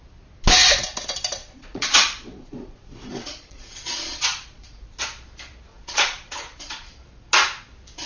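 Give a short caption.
Daisy 880 multi-pump air rifle firing BBs at a paper target in a metal pellet trap.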